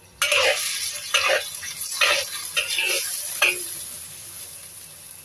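A metal spatula stirring and scraping sliced white radish around a steel wok in bubbling cooking water: several strokes in a row, with a hiss that fades toward the end.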